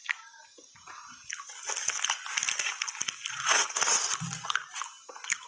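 Ice crunching between the teeth in a few sharp cracks, then a clear plastic bag crinkling and crackling loudly as it is pulled and handled, easing off near the end.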